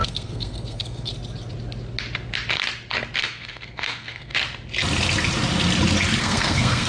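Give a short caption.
A grinder jar twisted over food gives a quick run of sharp grinding clicks.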